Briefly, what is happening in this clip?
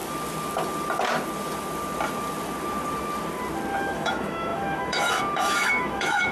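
Spatula scraping and knocking sautéed vegetables out of a hot pan into an aluminium pressure cooker, over a faint sizzle.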